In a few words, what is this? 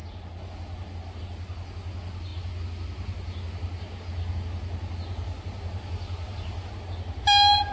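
train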